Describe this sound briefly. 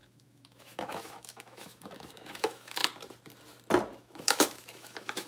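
Packaging being unwrapped by hand: an irregular run of sharp crinkling and rustling crackles with short pauses between.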